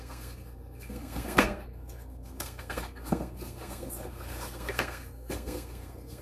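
Scattered knocks, taps and rustles of kitchenware and packaging being handled, with one sharper knock about one and a half seconds in.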